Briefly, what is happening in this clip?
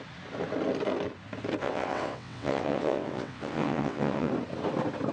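Snow shovel scraping over wet, slushy pavement as it pushes snow, in about five long strokes with short breaks between them.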